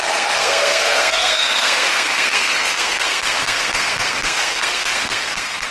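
Audience applauding at the end of a speech. The applause thins out to a few separate claps and fades out near the end.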